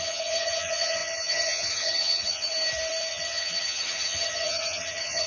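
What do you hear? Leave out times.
Agratto Duo Praticci stick vacuum cleaner running steadily with a high-pitched motor whine while its floor nozzle is pushed over a shaggy rug.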